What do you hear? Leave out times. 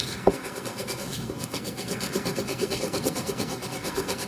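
Coloured pencil shading on drawing paper in quick back-and-forth strokes, a steady scratchy rubbing, with a few short light clicks scattered through it.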